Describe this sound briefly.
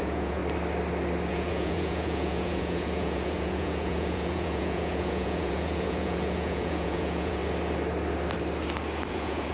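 Diesel engines of a stationary passenger train running at idle: a steady, loud low drone with a constant hum.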